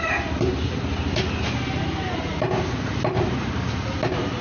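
Heavy butcher's knife chopping through mutton into a wooden log chopping block: five sharp chops at uneven intervals over steady background noise.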